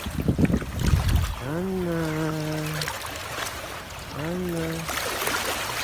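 Small waves lapping and trickling over rocks at the water's edge, with low rumbling thumps in the first second or so. Two drawn-out low calls rise briefly and then hold steady, one at about two seconds lasting over a second and a shorter one at about four and a half seconds.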